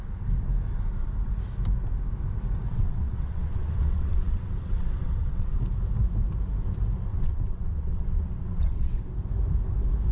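Steady low drone inside the cabin of a BMW F30 335i cruising on a wet road: its turbocharged straight-six engine and the tyres on the wet tarmac, holding an even speed with no revving.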